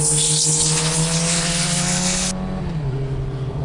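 Suzuki GSX-R sportbike engine running at a low city-street cruise, its pitch creeping up and then dropping about three quarters of the way through as the throttle is eased or a gear is changed. Hissing wind noise on the helmet microphone stops abruptly a little past halfway.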